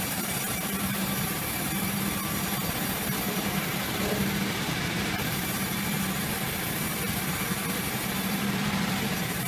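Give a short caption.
Sawmill band saw ripping lengthwise through a log on the carriage: a steady, loud hiss of the blade in the wood, with a low hum that comes and goes underneath.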